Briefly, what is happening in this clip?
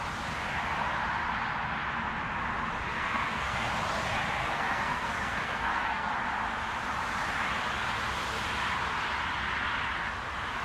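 Airbus A320neo (A320-271N) landing.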